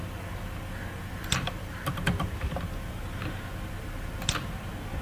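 A few scattered computer keyboard key presses, short sharp clicks in small clusters, over a faint steady low hum.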